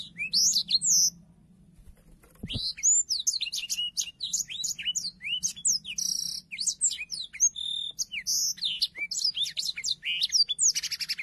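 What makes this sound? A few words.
canary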